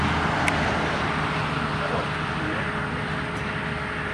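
A steady engine drone that slowly fades, with a faint click about half a second in.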